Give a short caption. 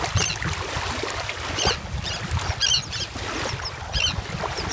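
Wind buffeting the microphone over shallow shore water.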